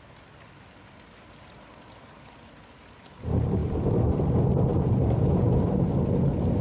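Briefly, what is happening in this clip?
Steady light rain.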